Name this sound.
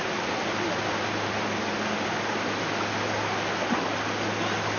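rushing noise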